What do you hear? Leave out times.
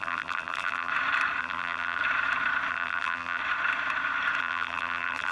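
Rans S-12 ultralight's engine running at low power on the landing rollout and taxi.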